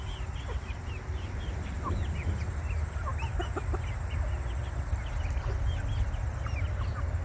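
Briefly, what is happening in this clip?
A flock of young chickens feeding, calling constantly with many short high chirps and soft clucks over a steady low rumble.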